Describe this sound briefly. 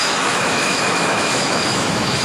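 The four Pratt & Whitney F117 turbofan engines of a Boeing C-17 Globemaster III at takeoff power during its takeoff roll. It is a loud, steady roar with a high, steady whine over it.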